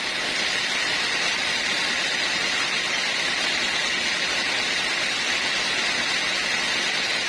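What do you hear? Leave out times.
Homemade band sawmill running steadily as its blade saws a mahogany log, a continuous mechanical noise with a steady high whine.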